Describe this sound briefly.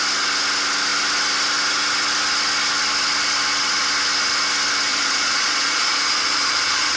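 P-51 Mustang's Packard Merlin V-12 engine running at low power.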